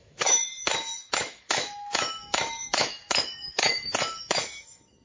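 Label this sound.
pistol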